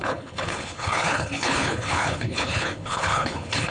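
Metal spoon stirring and scraping around a metal kadhai of thickened milk, in repeated rasping strokes about two a second, working added sugar in until it dissolves.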